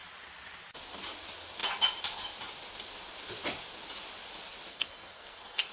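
Light metallic clinks and taps as a metal spray gun and its brass tube are handled in a drill chuck: a quick cluster about one and a half seconds in, then a few single ticks.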